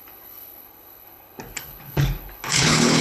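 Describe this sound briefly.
Cordless jigsaw cutting through a kitchen worktop for a sink cut-out.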